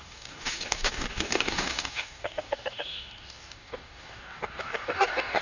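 Aseel rooster flapping its wings in a brief burst about a second in, then giving short clucking notes in two quick runs.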